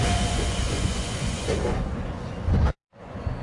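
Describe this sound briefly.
Tobu 10030-series electric train braking to a stop, with a steady running rumble and a short brake squeal.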